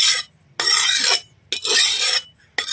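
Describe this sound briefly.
A broad kitchen knife being sharpened on a whetstone.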